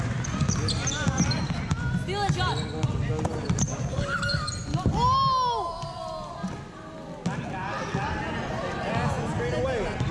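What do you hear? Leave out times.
Basketball dribbled on a hardwood gym floor, sharp bounces echoing in a large hall, with indistinct voices calling during play.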